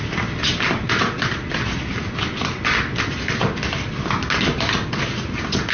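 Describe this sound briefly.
A tarot deck shuffled by hand.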